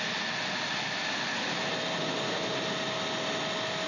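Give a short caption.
F-16 fighter jet engine running on the ground: a steady loud rush with a high turbine whine.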